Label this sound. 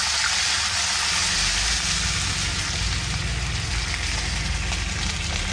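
sizzling oil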